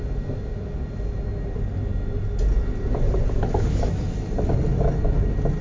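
Alstom Citadis 302 tram running, heard from inside the passenger car: a steady low rumble with a hum. From about halfway in, a run of short clicks and knocks from the wheels on the rails grows louder.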